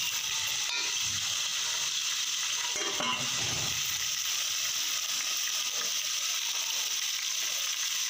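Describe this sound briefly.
Chicken pieces frying with onions in oil in an aluminium pot, a steady sizzle.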